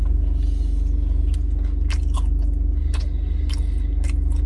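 A person chewing a mouthful of food, with many small wet clicks and smacks, over the steady low rumble inside a car.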